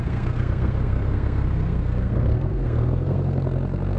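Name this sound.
car engine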